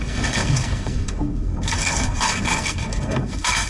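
Spoons and metal plates clinking and scraping as food is served, in scattered clusters of sharp clinks, the loudest a little before the end.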